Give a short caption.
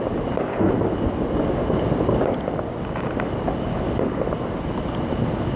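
Fireworks going off far away.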